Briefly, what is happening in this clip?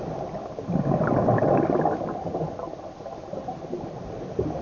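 Scuba diver breathing underwater through a regulator.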